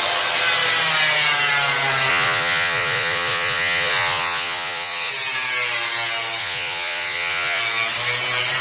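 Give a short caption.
Angle grinder grinding into sheet steel, its motor pitch wavering as it is leaned into the metal.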